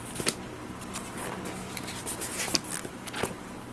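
Thin paper pages of a thick printed tool catalogue being handled and turned by hand: soft scattered rustles and taps, about six or seven, over a faint steady low hum.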